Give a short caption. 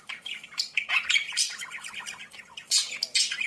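Budgies chattering and warbling in a fast, continuous stream of short high chirps and squawks.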